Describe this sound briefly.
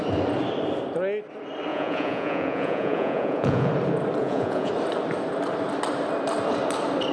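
Plastic table tennis ball clicking off the rackets and the table in quick rallies, echoing in a large hall, over a steady background of voices.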